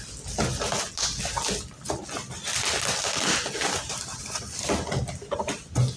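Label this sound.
plastic wrapping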